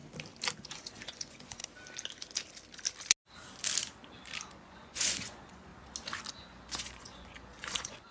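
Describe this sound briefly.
Hands squeezing and poking slime in bowls: irregular wet squelches with sharp clicking and crackling pops.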